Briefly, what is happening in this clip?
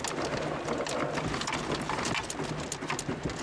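Irregular clicks and knocks over a steady rumble inside a car's cabin as it rolls with its engine dead.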